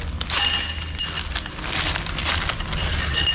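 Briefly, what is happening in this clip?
New steel leaf-spring U-bolts clinking together as they are handled: several sharp metallic clinks, each ringing briefly.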